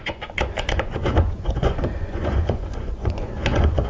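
A long screw being turned into a gaming chair's armrest bracket with a small hand tool: a run of irregular clicks and scraping.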